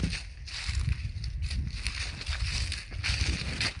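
Footsteps in dry fallen leaves: uneven crunching and rustling with a few sharp crackles.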